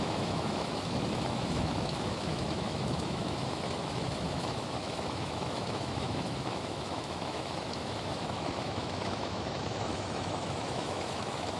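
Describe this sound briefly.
Heavy storm rain pouring down in a kalbaishakhi (nor'wester) thunderstorm, a dense steady hiss.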